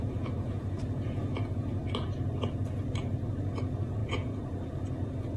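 Chewing of hard, solid chunks of microwaved white powder, with irregular sharp crunches and crackles about three times a second over a low steady hum.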